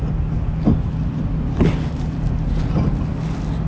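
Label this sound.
cooling fan assembly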